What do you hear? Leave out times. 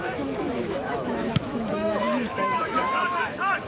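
Spectators near the microphone chattering, several voices overlapping and the words indistinct.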